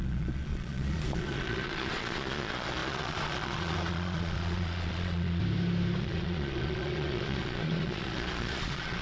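A motor vehicle's engine running steadily while driving, over continuous tyre and road noise.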